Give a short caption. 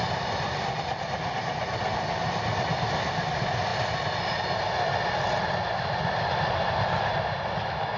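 Class 66 diesel locomotive passing at speed with a long train of hopper wagons.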